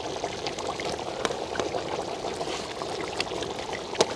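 Lobster curry simmering in a large pot, a steady bubbling with scattered small pops, and one sharper click near the end.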